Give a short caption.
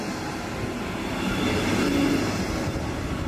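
Red double-deck regional express train running past close alongside the platform.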